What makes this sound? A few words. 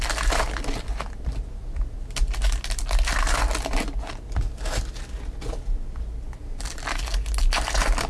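card pack wrapper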